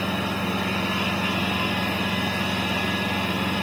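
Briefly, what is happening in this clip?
Fire truck engine running at a steady pitch, a constant low drone with no change in speed.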